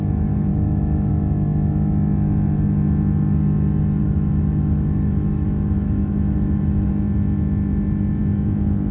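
Boeing 777-300's Rolls-Royce Trent 800 turbofans at climb thrust, heard from inside the cabin over the wing: a loud, steady drone with a strong low hum and several steady tones above it.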